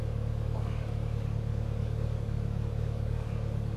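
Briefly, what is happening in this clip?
Polaris Slingshot engine idling steadily, a constant low hum.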